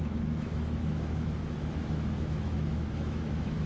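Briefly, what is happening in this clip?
Bass boat's outboard motor running under way, a steady drone with a rush of wind and water.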